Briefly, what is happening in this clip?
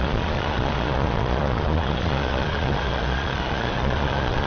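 Race truck's engine at speed, heard from on board, very loud and rough with the microphone close to overload. Its pitch rises and falls a little as the throttle is worked through the corners.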